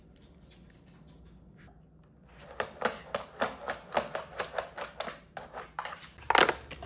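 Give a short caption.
Fingers picking and scratching at a cardboard dog advent calendar to open one of its perforated doors.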